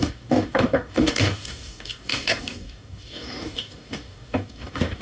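Scattered light clicks and knocks of a speaker grill being handled and pressed back onto the speaker cabinet, its tabs being pushed into their slots.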